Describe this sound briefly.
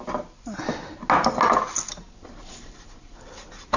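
Clicks, knocks and rubbing as an extra-large pedal is handled and pushed onto the pedal mount of a KingSong KS18XL electric unicycle, with a few longer scraping stretches between the sharp clicks.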